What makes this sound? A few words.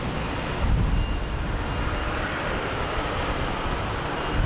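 jet aircraft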